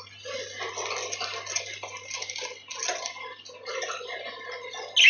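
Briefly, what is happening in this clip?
Budgerigar chattering and chirping faintly.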